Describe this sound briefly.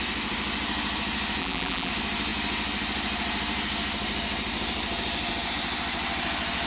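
Large band resaw running and ripping a slab of hard wangkal wood lengthwise: a steady, even machine noise with most of its sound high-pitched.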